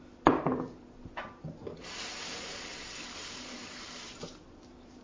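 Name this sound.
faucet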